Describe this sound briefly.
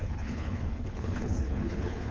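Propeller aircraft engines running on the airport ramp: a loud, steady low rumble.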